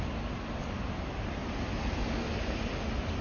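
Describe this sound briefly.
Steady city street noise.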